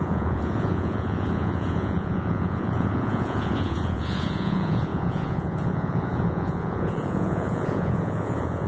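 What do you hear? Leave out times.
Inside a moving city transit bus: steady engine drone and road noise, the engine's pitch shifting as the bus changes speed.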